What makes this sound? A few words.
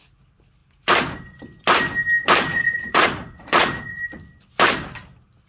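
gunshots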